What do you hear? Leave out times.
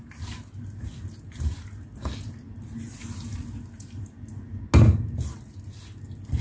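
Thick brownie batter being stirred with a spatula in a stainless steel mixing bowl: wet squelching and scraping, with several knocks of the spatula against the bowl.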